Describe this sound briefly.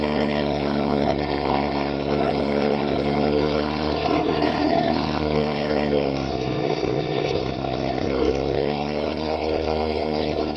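A 2008 Harley-Davidson V-twin engine is held at high revs in a burnout, with the rear tyre spinning against the ground.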